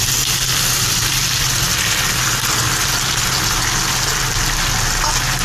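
Masala-coated chicken pieces frying in a non-stick pan with a steady, soft sizzle as cashew paste is poured over them.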